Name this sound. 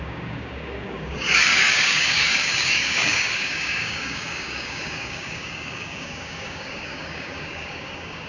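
compressed air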